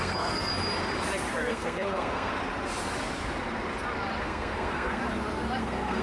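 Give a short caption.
Busy city street traffic.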